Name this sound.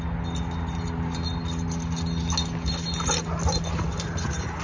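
dog tags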